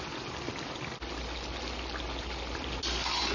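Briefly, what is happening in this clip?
Meat frying in a black iron wok, sizzling steadily, while a spatula stirs and scrapes the pan in a few short bursts.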